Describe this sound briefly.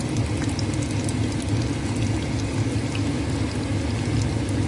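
Spring rolls deep-frying in hot oil: a steady sizzle and bubbling.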